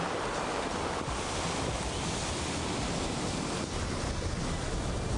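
Ocean surf breaking and whitewater washing up over a beach of rounded stones, a steady rush of water, with wind buffeting the microphone.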